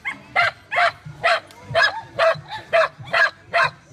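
A dog barking in a steady run of about nine sharp barks, roughly two a second, evenly spaced.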